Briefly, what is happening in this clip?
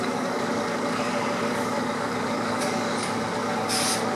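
Heuliez GX 417 articulated bus heard from inside the cabin while riding: engine and driveline running, with tones rising and falling as it speeds up and slows, and rattles and clicks from the body.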